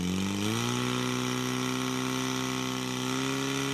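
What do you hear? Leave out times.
Portable fire pump engine idling.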